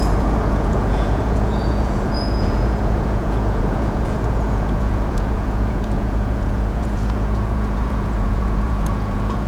Berlin: Vermessungspunkt Friedel- / Pflügerstraße - Klangvermessung Kreuzkölln ::: 20.09.2013 ::: 13:16